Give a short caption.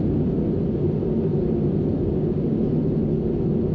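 Airbus A320 cabin noise at a window seat over the wing during descent: a steady low drone of jet engines and airflow, even in level throughout.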